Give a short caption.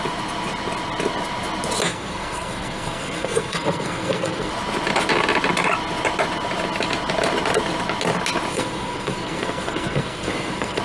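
Small plastic model-kit parts being handled and fitted onto a plastic base, with a few sharp clicks of plastic knocking on plastic and soft scraping and ticking in between. A faint steady tone hums underneath.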